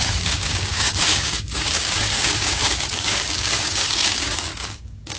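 Thin plastic wrapping crinkling and rustling as hands pull a camera lens out of its bag, with a few sharper crackles; the rustling dies away near the end.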